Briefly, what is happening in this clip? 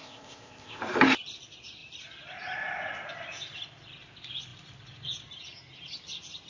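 Small birds chirping on and off in the background.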